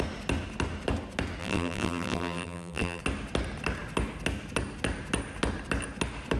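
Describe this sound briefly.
A plastic-faced mallet tapping on a large socket to drive a new camshaft oil seal squarely into the cylinder head.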